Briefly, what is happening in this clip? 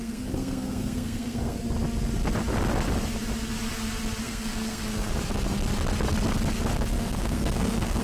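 Quadcopter's electric motors and propellers whining steadily, recorded from the drone's own onboard camera.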